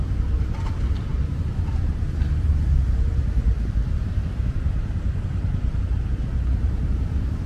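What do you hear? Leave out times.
City street traffic: a steady low rumble of passing cars with a constant hiss over it.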